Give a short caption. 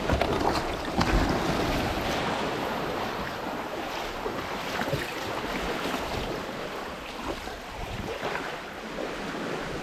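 Sea water sloshing and splashing around a sit-on-top kayak being paddled on the open sea, with wind gusting on the microphone.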